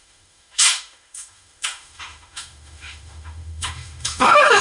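Mouth sounds of someone sucking on a lemon wedge: one short, sharp slurp about a second in, then a few soft smacks and clicks. A voice starts near the end.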